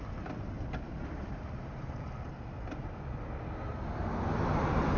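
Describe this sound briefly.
Heavy truck engines running, with road noise.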